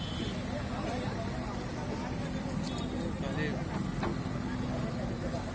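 JCB backhoe loader's diesel engine running with a steady hum, under the chatter of a crowd of onlookers.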